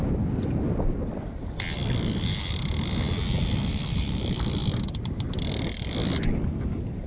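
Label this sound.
fishing reel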